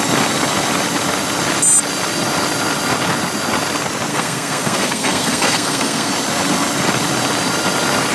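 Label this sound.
motorcycle engine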